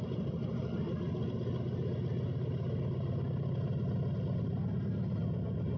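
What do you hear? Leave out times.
A Douglas SBD Dauntless dive bomber's Wright Cyclone nine-cylinder radial engine running at taxi power: a loud, steady, pulsing engine note with the propeller turning.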